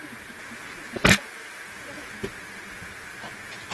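One loud, sharp click about a second in, then a couple of faint ticks, over a steady faint hiss: the sound of an overloaded WAGO 2273 connector and its test rig ticking as they heat under a current far above the connector's 24 A rating.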